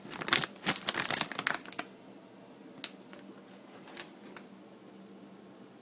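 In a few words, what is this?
plastic bag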